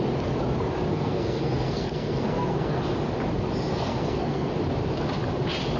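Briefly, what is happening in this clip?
A long metro escalator running: a steady mechanical rumble and hum.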